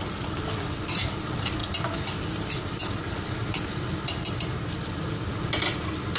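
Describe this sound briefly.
Metal spatula scraping and clinking against a stainless steel kadai as chunks of taro are stirred, with irregular sharp clinks over the steady sizzle of the taro frying in oil.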